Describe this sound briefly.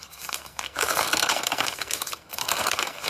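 Folded paper instruction leaflet from a hair-dye kit being unfolded and handled.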